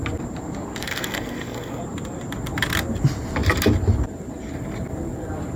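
Short clicks and rattles from handling a plastic contour gauge, its row of pins clattering as it is moved against the wooden plank, in a few small clusters about a half, two and a half and three and a half seconds in.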